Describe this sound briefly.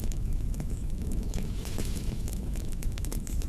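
Fire crackling, with irregular sharp snaps and pops over a low rumble of the flames.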